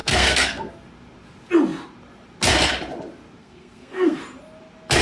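A 315 lb barbell loaded with Rep Fitness bumper plates set down on the garage floor three times, about two and a half seconds apart, between deadlift reps, each a heavy thud with a short ringing tail. A brief grunt from the lifter comes between the impacts.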